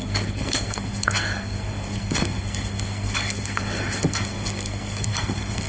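Knitting needles clicking and tapping faintly and irregularly as stitches are worked, with one sharper click about half a second in. A steady low hum runs underneath.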